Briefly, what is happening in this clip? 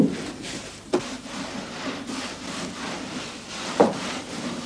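A floor being scrubbed by hand: irregular rubbing and scraping with a few sharp knocks.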